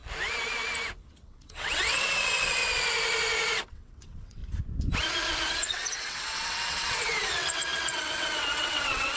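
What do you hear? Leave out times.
Electric drill boring bolt holes through the wooden stem and apron of a dinghy backbone. It runs in several spells with short pauses between them, and its motor whine rises and falls in pitch as the speed and load change.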